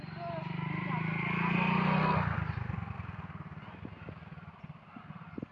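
Motorcycle engine approaching and passing close by. It grows louder to a peak a little over one and a half seconds in, then drops in pitch and fades away.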